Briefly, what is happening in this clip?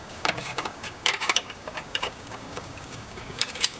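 Irregular metallic clicks and clinks of a ratchet wrench and other hand tools being handled and used in a car's engine bay.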